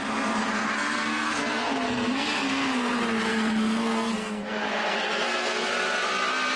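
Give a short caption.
Honda Civic hill-climb race car's engine revving hard as it climbs toward the camera, its note rising through each gear and dropping at each upshift, several times over.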